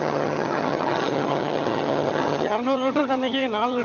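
A steady noisy background, then about two and a half seconds in a person's voice comes in, with long wavering tones.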